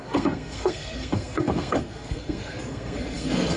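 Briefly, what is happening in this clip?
Ceramic plates, mugs and cups clinking and knocking against each other and against a plastic bin as they are rummaged through by hand, many short irregular clinks.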